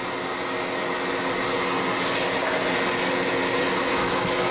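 Steady hum of an electric fan running, with a few steady tones in it. A single soft knock about four and a half seconds in.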